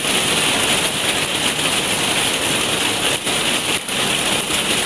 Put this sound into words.
Soundscapes > Nature
rain on plastic roof
Sounds of the rain hitting the plastic roof in my garden.